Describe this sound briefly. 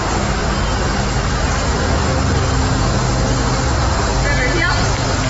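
Steady low outdoor rumble, like distant traffic.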